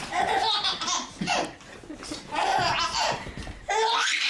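Baby laughing hard in three bouts of belly laughter, each about a second long.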